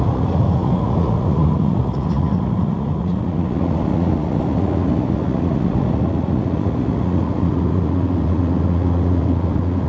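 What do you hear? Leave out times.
Cabin noise of a de Havilland DHC-3 Otter floatplane in cruise: a steady, loud drone of engine and propeller with a low hum.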